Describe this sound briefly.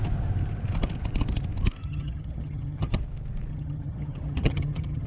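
Wind noise on the microphone of a bicycle-borne camera riding over a rough dirt road, with frequent sharp clicks and knocks as the bike and mount jolt over the bumps.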